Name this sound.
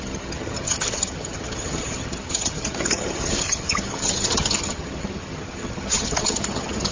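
fishing line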